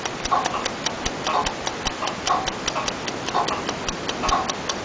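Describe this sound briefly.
Clockwork ticking.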